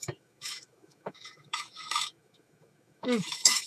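A few faint, separate clicks and light scrapes of small objects being handled and set down, then a short "mm" near the end.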